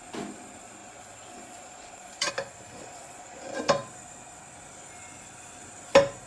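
Nonstick frying pan knocking against a gas hob's pan supports as it is handled and lifted: a handful of short clunks, the sharpest one near the end.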